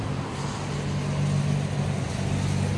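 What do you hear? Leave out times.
Diesel locomotive engines of an approaching freight train running with a steady low hum.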